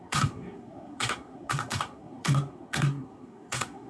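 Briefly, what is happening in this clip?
Keys on a Royal Kludge typewriter-style mechanical keyboard with round keycaps pressed one at a time.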